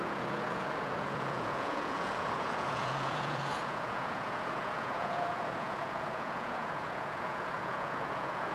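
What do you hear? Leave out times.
Steady hiss of road traffic, with faint engine hums of passing vehicles coming and going.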